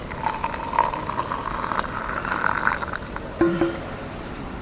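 Water poured from a stainless steel pot into a plastic cup, the pouring sound rising in pitch as the cup fills. A short clink follows about three and a half seconds in.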